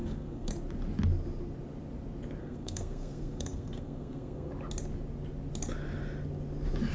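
Computer mouse clicking: about nine single, sharp clicks spaced unevenly, over a faint, steady low hum.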